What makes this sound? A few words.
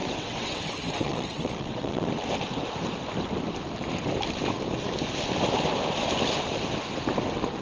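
sea waves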